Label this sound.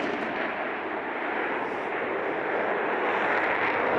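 jet engine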